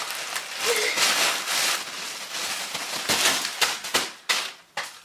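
A plastic mail-order shipping bag being pulled and torn apart by hand: loud crackling and rustling, breaking into a few sharp rustles that die away near the end.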